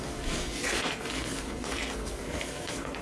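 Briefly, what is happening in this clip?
Wrapping paper crinkling and rustling as a present is unwrapped, in short scattered rustles.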